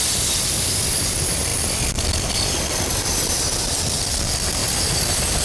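Freight train cars rolling past close by: a steady, even rumble of wheels on rail with a hiss above it.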